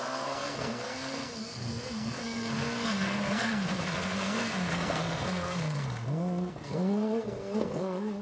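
Rally car engine at high revs, its pitch rising and falling as the driver works up and down through the gears, over a hiss of tyre and road noise. It briefly cuts out near the end.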